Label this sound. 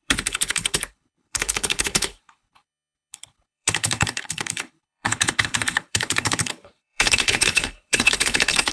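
mechanical keyboard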